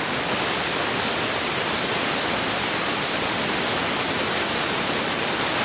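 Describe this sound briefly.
Steady, even hiss with nothing else in it, unchanged through the picture cuts: the background noise of a film or tape transfer, not sound from the scenes.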